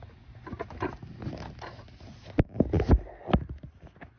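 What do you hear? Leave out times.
Handling noise from a camera phone and a toy train car being moved about and set down.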